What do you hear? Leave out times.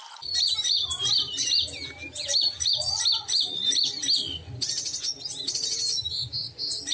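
Small songbirds calling.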